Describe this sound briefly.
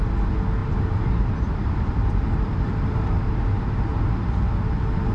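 Cabin noise inside an Airbus A220 taxiing, its Pratt & Whitney PW1500G geared turbofan engines running at low taxi power. A steady low rumble with a constant hum over it, with no rise in power.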